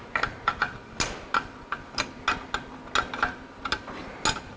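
Light metallic clicks of a 9/16 AF spanner working the injector pipe nuts on a Ferguson 23C diesel engine: a dozen or so short, irregular ticks, about two to three a second.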